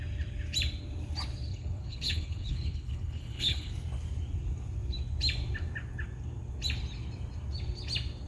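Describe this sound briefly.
Birds chirping in bare trees.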